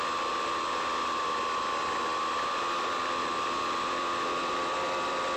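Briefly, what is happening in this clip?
Electric motor and propeller of an FPV model plane whining steadily at low power through the onboard microphone, the pitch wavering slowly.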